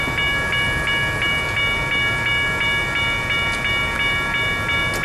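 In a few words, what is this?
crossing bell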